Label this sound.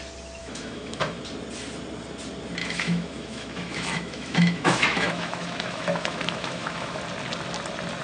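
water tap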